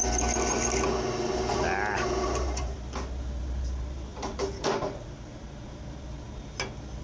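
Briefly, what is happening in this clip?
Letter F twist drill cutting into a cast iron hand wheel hub.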